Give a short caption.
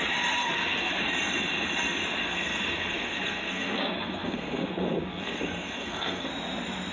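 Freight cars rolling past close by: steel wheels running on the rails.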